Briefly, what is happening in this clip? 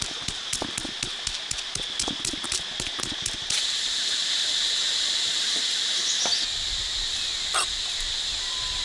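A round stone pestle pounding red chilies and coarse salt in a hollowed stone mortar.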